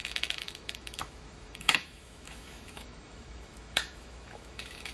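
Clear protective plastic film being peeled off a new phone: a rapid crackling in the first second, then two sharp snaps about two seconds apart.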